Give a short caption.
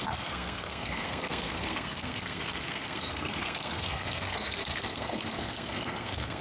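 Steady water-like trickle with scattered small splashes and bill clicks from Muscovy ducks dabbling and drinking in a shallow muddy puddle.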